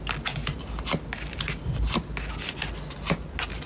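Tarot-style picture cards being drawn from a deck and laid face up on a cloth, making a dozen or so light, irregular card snaps and flicks.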